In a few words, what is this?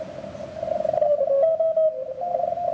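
radio transceiver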